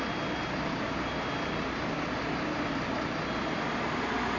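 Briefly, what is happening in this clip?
Steady running noise of fire engines parked at the scene, engines and equipment going without pause, with faint voices in the background.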